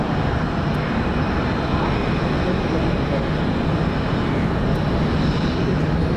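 Singapore Airlines Boeing 787-10 taxiing past, its twin jet engines at low taxi thrust giving a steady, loud rumble.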